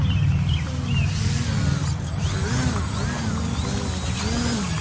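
Small electric RC aerobatic model plane's motor and propeller whining, the pitch swooping up and down again and again as the throttle is worked to hold it nose-up in a hover, over a steady low rumble.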